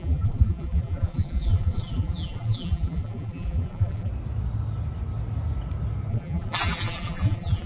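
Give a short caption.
Small birds chirping over a steady low rumble.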